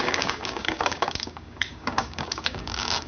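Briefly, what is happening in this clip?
Clear plastic blister packaging crackling and crinkling as hands pull and bend it to free an action figure, a dense run of sharp crackles and clicks.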